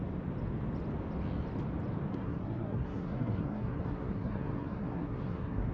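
Steady wind noise on the microphone, heaviest in the low end, with no strong single event.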